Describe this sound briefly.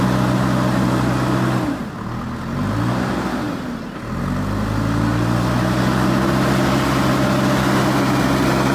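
JCB 3DX backhoe loader's diesel engine running under load as the machine grades soil with its front bucket. The engine note is steady for long stretches.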